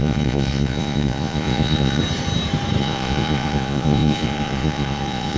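Aircraft engine running steadily: a constant whine over a rough, fluctuating rumble.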